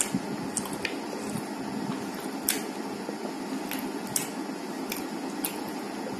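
Scattered soft, wet clicks and squishes of rumali roti being torn by hand and scooped through tarka on a plate, over a steady background hum.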